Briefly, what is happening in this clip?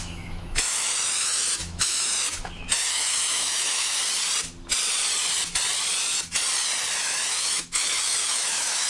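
Compressed-air spray gun from the Raptor liner kit, run at 60 PSI, spraying two-part textured bed liner: a loud hissing blast of air and coating that swells and fades as the gun sweeps. It stops briefly several times as the trigger is let off.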